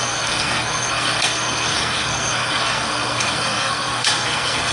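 Tevo Tornado 3D printer running mid-print, a steady mechanical hum and hiss from its fans and stepper motors, with a few sharp clicks, the loudest about four seconds in.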